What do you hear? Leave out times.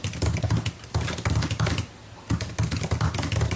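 Fast typing on a MacBook Pro laptop keyboard.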